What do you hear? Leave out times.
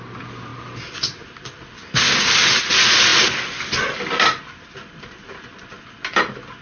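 Shredded-paper packing and a cardboard box rustling while a terminal is handled and lifted out, in several spells of crackly rustle. A few sharp knocks come in between.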